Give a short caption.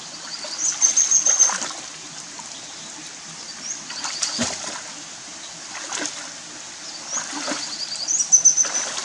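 Hands splashing and groping in a shallow rocky stream, in several separate splashes, with a few short high chirps.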